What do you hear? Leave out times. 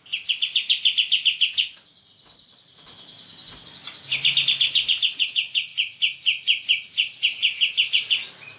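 A caged young pied triller (kapas tembak) singing.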